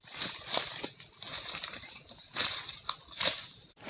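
Tropical forest ambience: a steady high insect drone, with irregular rustling crackles like footsteps or handling in dry leaf litter.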